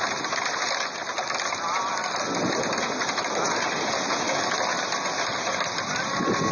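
Hail falling: a steady, dense pattering of many small sharp ticks as hailstones strike the ground and nearby surfaces.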